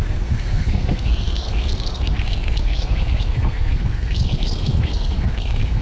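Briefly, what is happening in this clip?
Wind buffeting an action camera's microphone as a mountain bike rolls at speed down a paved road: a loud, steady rumble with a ragged hiss above it.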